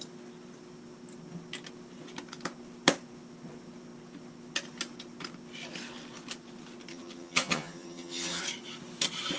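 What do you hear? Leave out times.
Plastic LEGO bricks clicking and clattering as pieces are picked from a loose pile on a wooden table and snapped together, in scattered sharp clicks and short bursts of rummaging. A steady low hum runs underneath.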